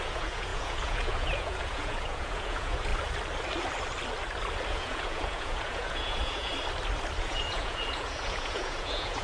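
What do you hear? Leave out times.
Steady rushing hiss of river water and wind.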